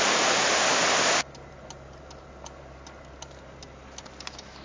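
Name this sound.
waterfall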